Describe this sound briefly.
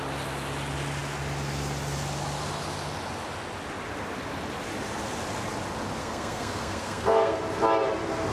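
Norfolk Southern diesel freight locomotives approaching and passing, the lead unit's air horn sounding several blasts.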